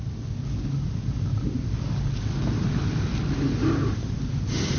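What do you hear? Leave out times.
A low rumble that grows steadily louder.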